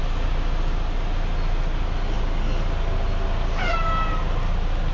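Semi-truck's diesel engine running with a steady low rumble. About four seconds in comes one short, high squeal that dips slightly in pitch.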